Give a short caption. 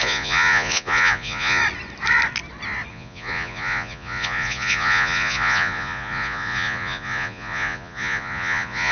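Birds calling over and over throughout.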